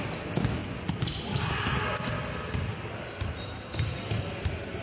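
A basketball being dribbled on an indoor court floor, a run of bounces, with short high sneaker squeaks on the court and players' voices in the background.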